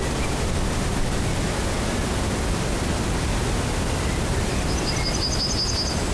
La Grande Serve, La Chabanne - peaceful birds singing
a moment of tranquility. hissing trees and singing birds announcing sunset. theres also a dog and a horse nearby.